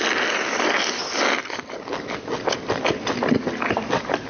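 Close, crunchy chewing of a mouthful of roast duck pancake roll wrapped around crisp raw napa cabbage (Qianlong cabbage), picked up close by a clip-on microphone. There is a loud crunching bite for about the first second and a half, then a quick run of crunchy chews.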